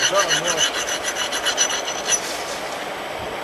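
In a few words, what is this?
rasping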